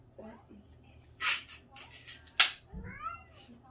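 Ring-pull lid of a Spam can being pulled open: a rasping, tearing burst about one and a half seconds in, then a sharp metallic snap, the loudest sound, as the lid comes free. A short rising squeak follows just after.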